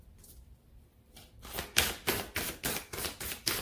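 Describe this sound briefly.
A deck of oracle cards being shuffled by hand.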